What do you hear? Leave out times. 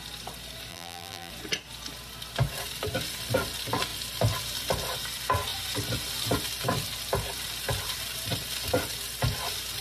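Onions sizzling as they fry in a non-stick pot on a gas burner, slowly browning, while a spatula stirs and scrapes against the pan.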